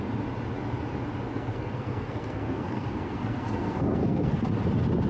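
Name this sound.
car interior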